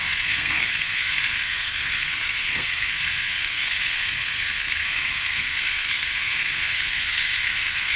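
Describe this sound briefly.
Burger patty with melted cheese, onions and mushrooms sizzling in a black steel pan over a wood fire: a steady frying hiss.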